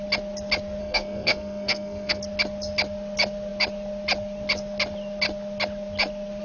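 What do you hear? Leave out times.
Steady electrical mains hum in the live-cam audio feed.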